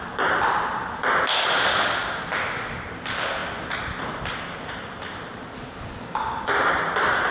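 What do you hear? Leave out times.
Table tennis ball being hit back and forth, a quick series of sharp clicks with a short ringing as it strikes the bats and bounces on the table. The ball is in play for several rallies with short pauses between points.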